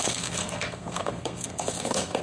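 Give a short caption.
Packaging of a Funko Mystery Mini blind box being crinkled and torn open by hand.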